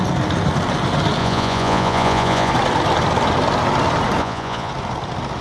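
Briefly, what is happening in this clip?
Motorised building-block toy train running on plastic track: a steady rumble of motor and wheels that grows loudest as the train passes close by, with a few light clicks.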